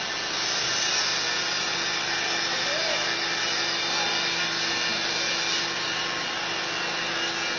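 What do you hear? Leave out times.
Shielded metal arc (stick) welding on carbon steel pipe: the electrode arc gives a steady crackling hiss.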